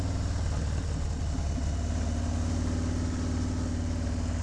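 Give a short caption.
Harley-Davidson Low Rider S V-twin engine running under way on the road.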